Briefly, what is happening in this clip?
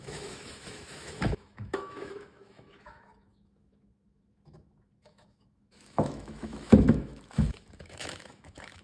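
Unboxing sounds: cardboard box flaps and paper being handled, plastic wrapping crinkling, and sharp knocks of parts being handled and set down.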